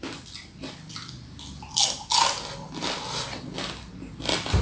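Close-up crunching and chewing of crispy deep-fried fish, with loud crunches about two seconds in and again near the end. A dull thump comes near the end.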